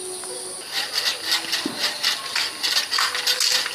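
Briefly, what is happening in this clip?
Tamarind twigs and leafy branches rustling and snapping as they are handled and pushed aside in the tree.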